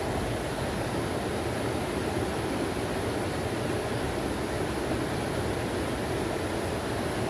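Steady rushing of river water running over rocks.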